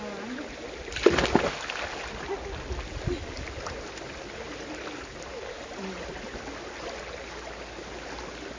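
A child jumps feet-first into a shallow river pool with one loud splash about a second in, over the steady rush of the flowing stream.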